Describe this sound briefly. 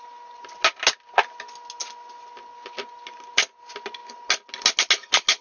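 Pneumatic staple gun firing again and again into a wooden beehive cover, sharp clicks in quick irregular runs, fixing the glued rim strips to the plywood. A faint steady hum runs underneath.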